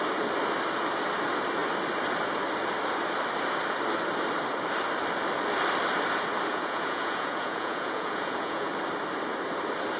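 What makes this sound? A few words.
wind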